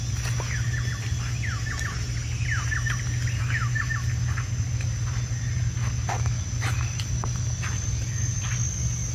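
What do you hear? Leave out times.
Rural outdoor ambience: a steady high-pitched insect drone with scattered short bird chirps and calls, over a low steady hum.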